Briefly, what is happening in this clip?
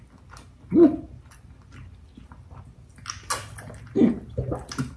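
Close-miked mouth sounds of drinking soda: soft wet clicks and swallows.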